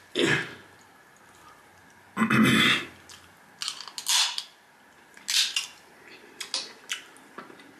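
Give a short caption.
Crab shells being cracked and pulled apart by hand close to the microphone: irregular sharp cracks and snaps.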